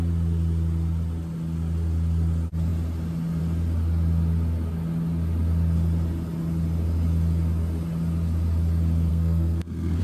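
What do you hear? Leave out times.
Cabin drone of a DHC-6-300 Twin Otter floatplane's two Pratt & Whitney PT6A turboprop engines and propellers in cruise, heard inside the cabin.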